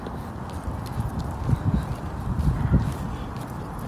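Footsteps of someone walking, with irregular low thumps of wind and handling on a hand-held phone microphone, strongest a couple of seconds in.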